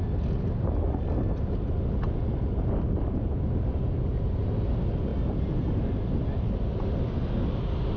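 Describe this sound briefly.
Steady rush of wind and city traffic noise heard from a moving bicycle, with a few sharp clicks scattered through.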